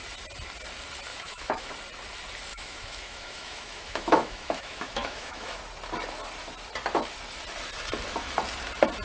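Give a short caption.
Ground beef and soy frying in an enamel pot: a steady sizzle.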